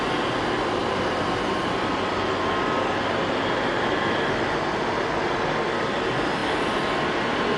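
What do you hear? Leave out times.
LL-302 robot vacuum cleaner running: a steady whirring noise from its suction motor and brushes, at an even level throughout.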